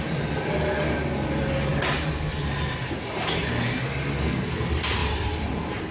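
Cardboard shipping box being opened by hand: scraping and rustling of the taped top flaps, with two sharp cardboard snaps or knocks about two and five seconds in, over a steady low hum.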